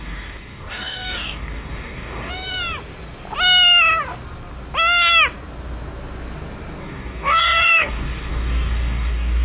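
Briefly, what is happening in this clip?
Young kitten meowing over and over.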